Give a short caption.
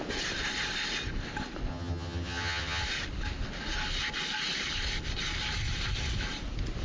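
A utensil scraping and stirring in a pan of scrambled eggs, in irregular rubbing strokes.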